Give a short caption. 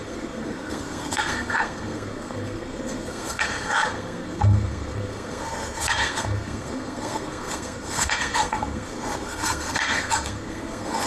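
Large kitchen knife cutting a raw potato on a wooden chopping board: a series of sharp knocks as the blade goes through and strikes the board, in short runs of strokes with pauses between.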